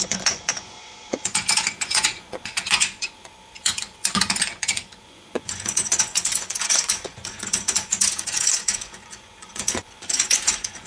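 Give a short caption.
K'nex ball machine running: plastic balls rolling and rattling along plastic tracks, with many sharp irregular clicks and knocks as balls drop and the plastic parts move.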